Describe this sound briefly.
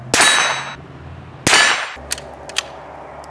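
A Daisy Legacy 2201 single-shot .22 Long Rifle bolt-action rifle being fired.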